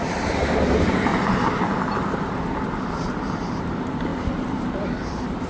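Busy city street sound: a vehicle passes on the road, swelling to its loudest about a second or two in and then fading, over a steady low traffic rumble and voices of people walking.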